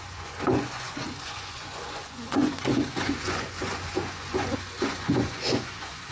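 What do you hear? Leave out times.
Wooden spatula stirring and scraping thick, sticky psyllium-husk halwa around a nonstick frying pan: irregular soft scrapes and knocks over a faint sizzle of ghee in the pan.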